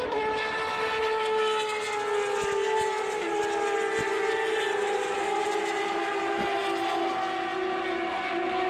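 A pack of Turismo Carretera six-cylinder race cars running flat out past the stands. Several engine notes overlap, their pitches sliding slowly lower as the cars go by, with one dropping a step about three and a half seconds in.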